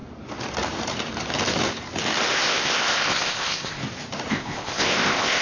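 Crumpled newspaper packing rustling and crinkling as a hand digs through it, starting about half a second in and louder in two spells, about halfway through and near the end.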